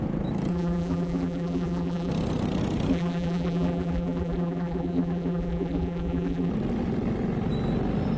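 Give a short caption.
Go-kart engine running at racing speed, heard from a camera mounted on a kart.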